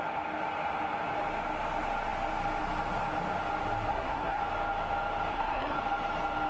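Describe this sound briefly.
Sapporo Tozai Line rubber-tyred subway train pulling out of the platform. Its electric motors whine.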